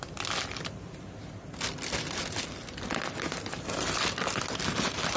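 A shopping bag crinkling and rustling as it is handled and unpacked: irregular crackles, sparse at first, getting louder and busier from about three seconds in.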